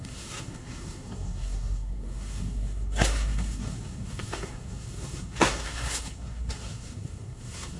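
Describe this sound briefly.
Leafy tree branches rustling as they are pulled and shaken by hand, with a few sharp snaps of twigs or branches.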